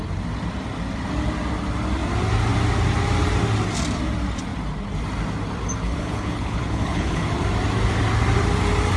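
Large truck's engine heard from inside the cab, pulling away in gear: the revs climb, drop about halfway through at a gear change, then climb again and fall near the end. A couple of short clacks come around the gear change.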